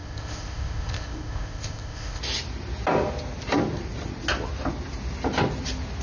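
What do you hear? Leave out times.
Irregular knocks and clanks of hands and tools working on an SUV's rear suspension, over a steady low hum.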